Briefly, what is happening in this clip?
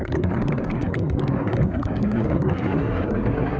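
Wind buffeting a handheld recorder's microphone.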